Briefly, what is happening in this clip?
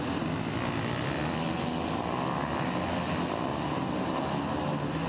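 A pack of flat track racing motorcycles racing laps around a dirt oval, many engines running loud at once.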